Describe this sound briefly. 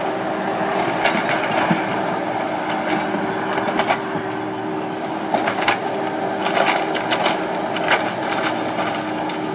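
Kubota KX91-3 mini excavator's diesel engine running steadily, with a whining tone that rises and drops out several times as the hydraulics work.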